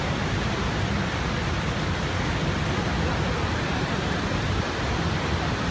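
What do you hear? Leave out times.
Steady roar of Niagara's Horseshoe Falls, an even rush of falling water.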